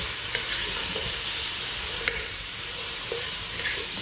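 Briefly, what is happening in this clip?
Wooden spoon stirring chopped cabbage, carrots, capsicum and chicken through hot oil in a non-stick pot, with steady sizzling of the stir-fry and the spoon knocking and scraping in the pot.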